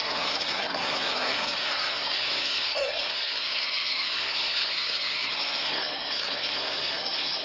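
Prawns frying in hot oil in an aluminium kadai: a loud, steady sizzle.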